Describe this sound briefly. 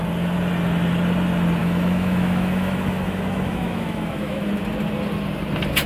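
A loader's diesel engine working under load as it scoops avalanche snow, its pitch rising and falling as it revs.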